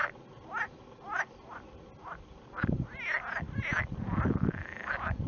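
Frogs croaking over and over: a steady run of short calls from several animals overlapping, some sliding up and down in pitch, with deeper croaks beneath.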